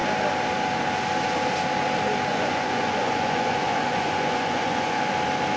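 Laser cutting machine running while cutting: a steady fan-like whir with a constant high hum tone running through it.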